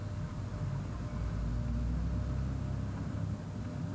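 Low rumble of a passing road vehicle, swelling about one and a half seconds in and easing off near the end.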